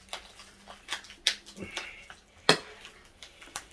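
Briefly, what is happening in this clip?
Chopsticks and a metal spoon clicking and scraping against plates as food is picked up and eaten.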